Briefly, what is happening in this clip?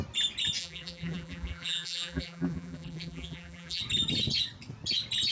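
Caged budgerigars giving short, repeated chirps and squawks.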